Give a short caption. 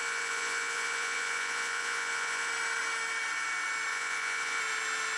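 Tensilkut I tensile-sample cutting machine running, its cutter head milling an aluminum strip as the template is fed back and forth past it: a steady high whine with a hum beneath. The pitch sags slightly a few times as the cutter takes the load.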